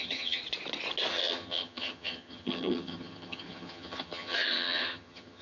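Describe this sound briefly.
Pet squirrel scrambling over a hand and the phone: rapid scratches and clicks of its claws with fabric rustling.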